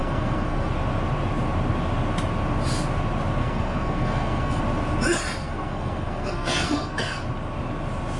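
Cabin drone of a Volvo B9TL double-decker bus standing at idle, its 9.4-litre Volvo D9B engine and air-conditioning running steadily with a faint steady whine. A few short hisses sound about two and a half, five and six and a half seconds in.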